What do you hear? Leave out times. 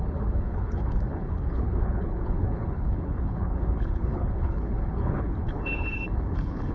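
Wind rushing over the microphone and tyre rumble from a Segway Ninebot Max electric kick scooter riding on a paved path, with light rattles and clicks.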